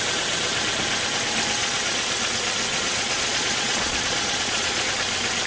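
A 2012 Hyundai Accent's four-cylinder engine idling with a misfire, running steadily throughout.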